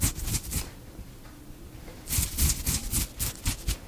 Itching Skin
A person itching/scratching their skin.
Scratching-skin, Skin, OWI, Itching-skin, Itchy, itching